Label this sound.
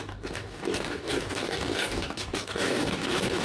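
plastic bag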